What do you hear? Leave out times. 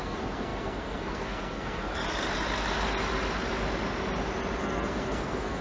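Mercedes-Benz semi-truck with a loaded trailer running and driving off, a steady low diesel rumble.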